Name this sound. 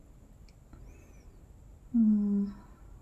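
cough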